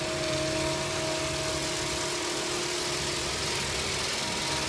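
Engine of a Conver C10s self-propelled ditch cleaner running steadily, with a constant hum and a hiss, while its hydraulic arms and mowing heads work.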